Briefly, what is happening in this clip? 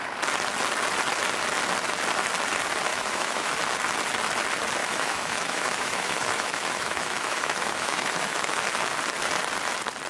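Steady rain falling, an even hiss of drops.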